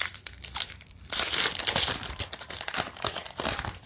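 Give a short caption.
Foil booster pack of Yu-Gi-Oh! Synchro Storm cards being torn open.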